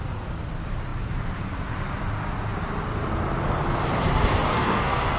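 A car passing on the road, its tyre and engine noise swelling about halfway through, over a steady low rumble of wind on the microphone.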